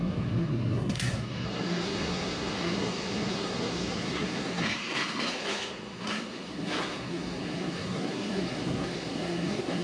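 Steady shop machinery hum with a low pulsing drone under it. A single sharp metallic click comes about one and a half seconds in, and a run of metallic clicks and knocks comes around the middle, from hand tools working on a Jeep's front track bar and steering linkage.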